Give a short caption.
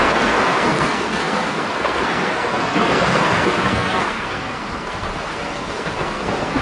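Sea waves washing against a rocky shore, with wind on the microphone.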